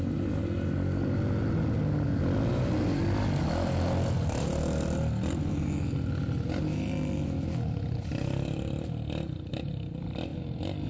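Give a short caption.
Yamaha TTR125 dirt bike's single-cylinder four-stroke engine revving up and falling back again and again as it rides the trail, rising and falling in pitch and getting louder as the bike comes near.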